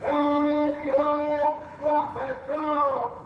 Soundscapes > Urban
Splott - Any Old Scrap Metal - Habershon Street
Recorded on an iPhone SE.
splott, wales